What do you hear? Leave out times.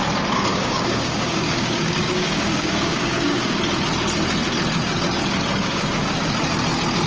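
Diesel engine of heavy machinery idling steadily, a low even hum, with a couple of faint clicks.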